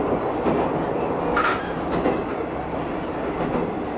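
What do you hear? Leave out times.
Diesel railcar running along the track, heard from beside the driving cab.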